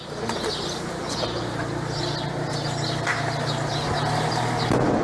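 Field audio of a police raid: a steady low hum under scattered clicks and knocks as officers move in, with two sharp bangs about four and a half seconds in.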